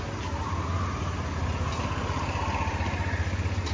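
A motor vehicle engine idling close by, a steady low rumble with a fast even pulse, over general street noise.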